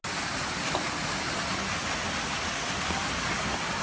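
Steady rush of splashing water from a pond's water feature, cutting in abruptly just after the start.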